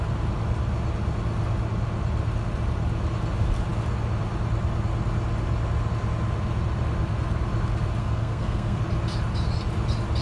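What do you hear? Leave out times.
Cabin noise of a Volvo B9TL double-decker bus underway, heard from inside the upper deck: a steady low drone from its six-cylinder diesel engine, with road noise.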